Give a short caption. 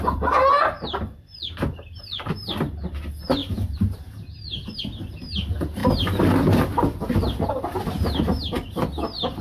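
Gamecocks clucking and crowing while a rooster is handled and put into a cardboard live-animal shipping box, with cardboard rustling and clicking as the box flaps are folded shut. Short, high, falling chirps repeat throughout.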